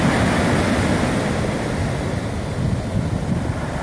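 Ocean surf breaking and washing over a beach of black lava pebbles, a steady roar of water, with wind rumbling on the microphone.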